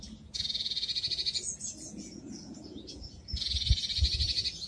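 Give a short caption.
Songbirds singing.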